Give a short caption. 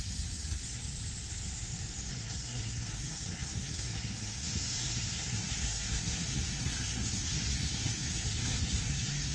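Combine and tractor running steadily in the field.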